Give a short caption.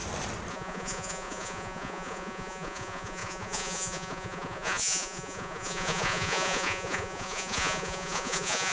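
A plastic packet of sugar is rustled and a clear plastic jar is handled, with a few sharp clicks.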